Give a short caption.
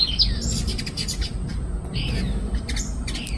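Hummingbirds chirping as they chase each other in the air: a run of quick, high chips and short twittering sweeps.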